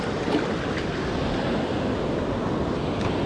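Ocean surf washing in and out over the shallows at the water's edge, a steady rushing hiss with a few small splashes.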